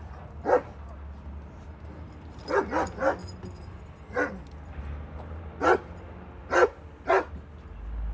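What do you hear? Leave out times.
A dog barking: about ten short single barks at irregular intervals, some in quick pairs or threes.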